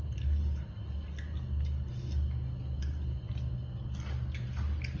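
A person chewing a piece of crispy fried rohu fish, steady rhythmic chewing with faint wet, clicky mouth sounds.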